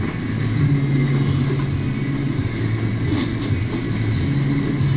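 Pencil shading on paper: graphite rubbed back and forth in continuous strokes, heard mostly as a low, uneven rubbing rumble.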